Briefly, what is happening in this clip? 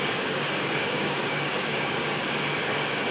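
Steady background hiss with a faint low hum: room tone, with no distinct event.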